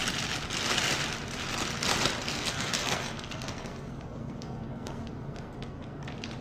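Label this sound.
piping bag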